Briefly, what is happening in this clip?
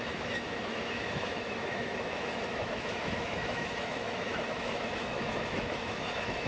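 Freight train of autoballaster hopper wagons rolling past, a steady rumble of steel wheels on rail with a thin high ringing over it.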